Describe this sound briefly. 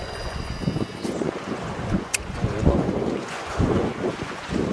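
Gusty wind rumbling on the microphone.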